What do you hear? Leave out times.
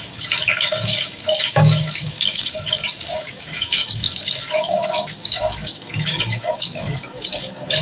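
Dried red chillies, curry leaves and cumin seeds frying in hot oil in a non-stick wok: a steady sizzle with many small crackling pops.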